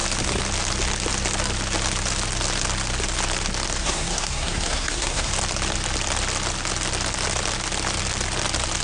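Pouring rain falling steadily on the lake surface and pattering on an open umbrella, with a faint steady low hum underneath.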